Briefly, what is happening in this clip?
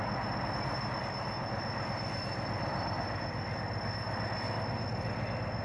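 British Rail Class 60 diesel locomotive's eight-cylinder Mirrlees engine running steadily as the locomotive moves slowly.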